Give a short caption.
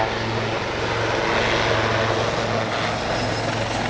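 Two Royal Navy Lynx helicopters flying past in formation: the steady low beat of their main rotors over engine noise.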